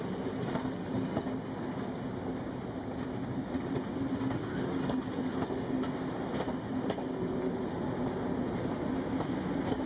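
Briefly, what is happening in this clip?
Railway passenger coaches rolling slowly past, wheels clicking over the rail joints.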